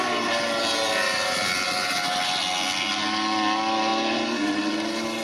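MotoGP racing motorcycles at speed, several four-cylinder engine notes overlapping, their pitch shifting as the bikes accelerate and change gear.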